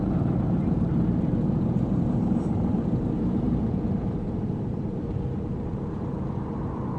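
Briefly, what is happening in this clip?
Exhaust of a lifted pickup truck, a Dodge Ram 1500, running with a low, steady drone as it drives slowly past. It fades gradually.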